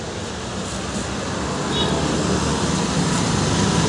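Street traffic noise: a steady rumble of passing vehicles and engines, growing louder about halfway through.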